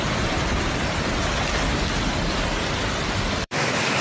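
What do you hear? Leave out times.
Steady rushing of fast-flowing muddy floodwater, an even noise.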